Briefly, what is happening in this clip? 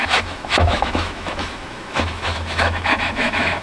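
Knife cutting food on a wooden cutting board: irregular knocks and taps, a few of them much louder chops.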